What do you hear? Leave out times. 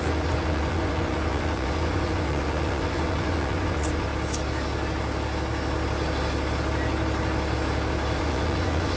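Steady engine drone with a strong low hum, heard from inside a heavy vehicle's cab.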